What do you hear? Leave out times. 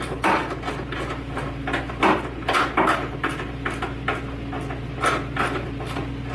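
Hand tools working the hood hinge bolts on a pickup truck.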